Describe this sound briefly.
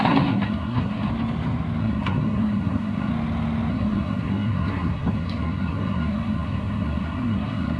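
Bobcat S510 skid steer loader's diesel engine running.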